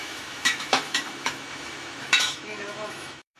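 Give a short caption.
A metal slotted spatula scraping and clinking against the sides and bottom of an aluminium pressure cooker as an onion, tomato and ginger-garlic masala is stirred and fried, with a faint sizzle underneath.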